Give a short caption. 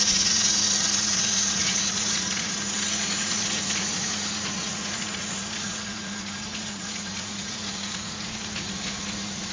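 Märklin H0 model trains running on metal M-track: wheels rattling over the rails above a steady low hum.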